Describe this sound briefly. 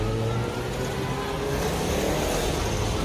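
A vehicle engine accelerating.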